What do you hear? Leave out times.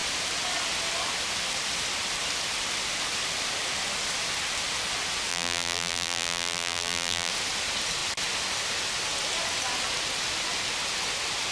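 Waterfall splashing down a rock face, a loud, steady hiss of falling water.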